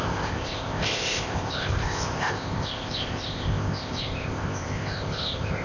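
Outdoor ambience: birds chirping repeatedly in short calls over a steady low rumble.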